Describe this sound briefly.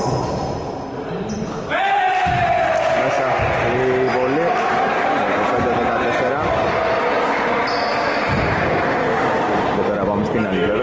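Basketball bouncing on a hardwood gym floor during play, with background voices and short high squeaks echoing in a large hall.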